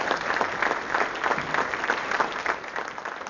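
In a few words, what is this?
audience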